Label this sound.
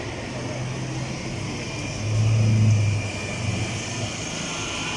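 car engine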